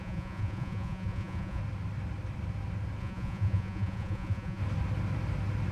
Colombarium ventilation 2
Fête des Morts
Cimetière du Père Lachaise - Paris
Ventilation, grille murale opposée
Paris, France, 1 November 2010, ~15:00